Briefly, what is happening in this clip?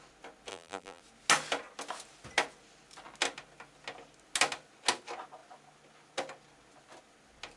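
A case fan being screwed into a steel computer case: many irregular sharp clicks and taps from the screwdriver.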